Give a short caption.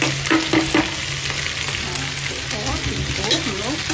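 Chopped okra frying in hot oil in a nonstick frying pan, with a steady sizzle. A spatula stirs and scrapes against the pan now and then.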